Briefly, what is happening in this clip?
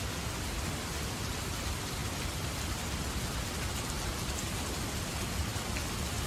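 Heavy rain pouring steadily in a thunderstorm.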